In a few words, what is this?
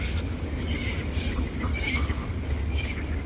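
waterbirds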